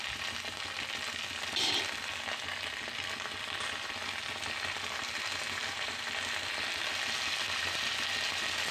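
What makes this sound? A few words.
frying food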